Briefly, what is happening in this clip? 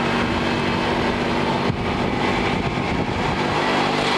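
Vehicle engines running steadily: red Kubota utility vehicles and a Ford F-250 pickup at idle and moving slowly.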